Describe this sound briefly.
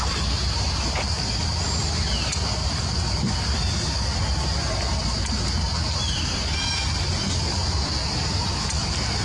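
Outdoor forest ambience.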